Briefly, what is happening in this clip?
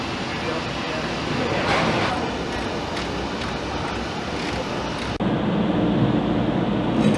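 Working ambience of crew handling a metal missile launcher carrier.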